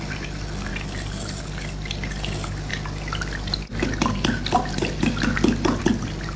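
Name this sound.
tap water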